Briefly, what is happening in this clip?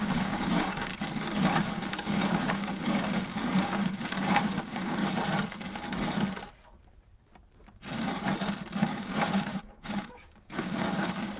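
Hand-cranked cast-iron corn grinder cracking shelled corn into cornmeal.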